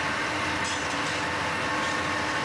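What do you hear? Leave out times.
Diesel-electric freight locomotives running steadily under power, heard from a vehicle keeping pace alongside, with road and wind noise mixed in.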